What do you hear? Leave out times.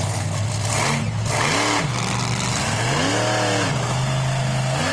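Monster truck engines revving hard during a side-by-side race, the pitch climbing and falling back again and again as the throttle is stabbed and released.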